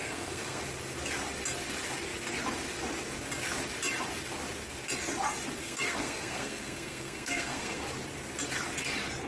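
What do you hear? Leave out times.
Vegetables and sauce sizzling in an aluminium kadai while a metal spatula stirs them, scraping and clicking against the pan again and again.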